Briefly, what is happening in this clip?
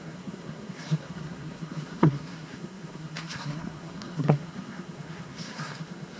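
Stainless steel leader wire and a treble hook being twisted by hand close to the microphone.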